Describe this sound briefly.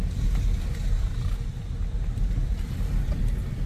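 Inside a moving car's cabin: a steady low rumble of engine and tyre noise while driving slowly along a street.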